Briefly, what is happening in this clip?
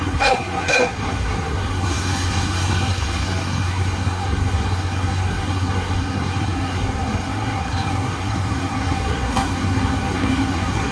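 Two short toots of a locomotive horn.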